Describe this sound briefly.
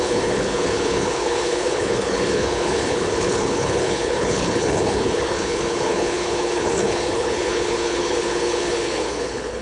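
Electric hand mixer beating cake batter in a glass bowl.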